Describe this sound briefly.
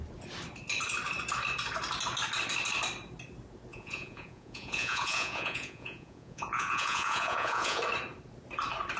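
Paintbrush being rinsed in a water cup: four bursts of swishing and knocking against the cup.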